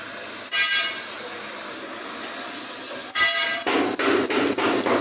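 A truck's engine runs steadily under two short horn beeps, about a second in and again a little after three seconds. Near four seconds rapid hammering starts, several blows a second: a denter beating metal at a truck body repair workshop.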